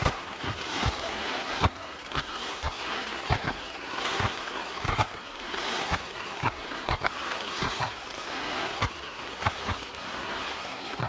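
Ground-level firework barrage of fanned comets and mines: mortars thump off in rapid succession, about one or two a second, over a steady dense hiss and crackle of burning stars. It thins out near the end as the volley finishes.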